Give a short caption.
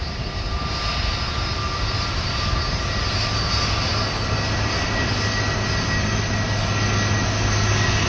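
Airbus A330's two Pratt & Whitney PW4168A turbofans running at taxi power: a steady jet whine with several fixed high tones over a low rumble.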